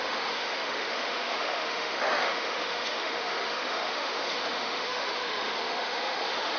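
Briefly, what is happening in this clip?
Steady drone of a mobile crane's engine working as it lifts a load on its hook.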